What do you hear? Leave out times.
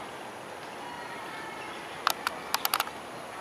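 Steady outdoor background hiss.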